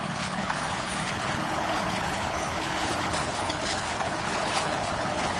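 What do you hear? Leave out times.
Steady road traffic noise, a continuous hiss and rumble of passing vehicles.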